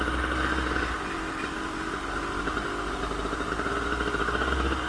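Kawasaki KDX 220 single-cylinder two-stroke dirt bike engine running while being ridden, its pitch wavering a little with the throttle.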